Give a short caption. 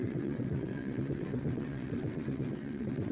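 Heavy loaded freight train of open gondola wagons rolling past close by: a steady rolling rumble of wheels on rails.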